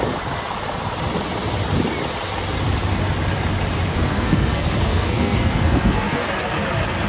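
Small vintage tractor and following cars driving past on a wet road: a steady low engine drone with tyre hiss.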